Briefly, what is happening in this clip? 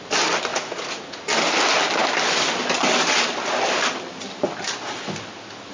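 Footsteps crunching and crackling over broken wood and debris on a rotting, spongy floor, in two stretches: a short one.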